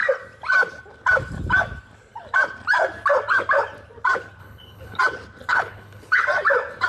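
Pit bull-type dogs barking in quick runs of short barks, two to three a second, with a brief lull near the middle and a denser burst toward the end.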